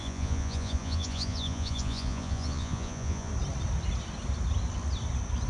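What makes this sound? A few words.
wind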